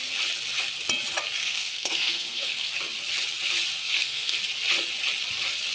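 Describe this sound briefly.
Onion and ginger-garlic paste sizzling in hot oil in an aluminium kadai, stirred and scraped with a flat steel spatula, with many small scrapes and taps against the pan.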